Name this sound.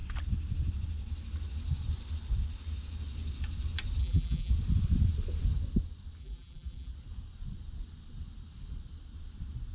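wind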